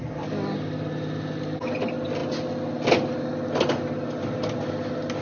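Hands working inside an open snack vending machine: a few short knocks and clatters from the trays and packages, the two loudest about two and a half and three and a half seconds in, over a steady electrical hum.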